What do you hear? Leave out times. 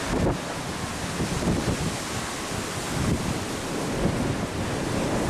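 Storm wind buffeting the microphone over the rush of a rough sea, a steady noise with gusts in the low end.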